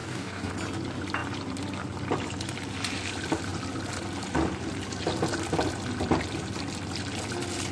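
Beaten egg sizzling in hot oil in a non-stick frying pan, a steady hiss with scattered crackles and pops.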